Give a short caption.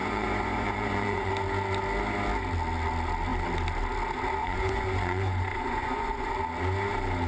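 Off-road vehicle engine running under load in sand, its pitch rising and falling as the throttle is worked.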